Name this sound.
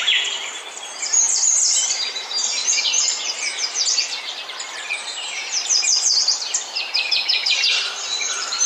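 bird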